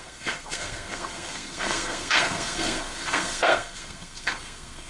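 Knocks and bumps of a person sitting down and settling, with some rustling: four sharp knocks, the loudest about two and a third and three and two-thirds seconds in.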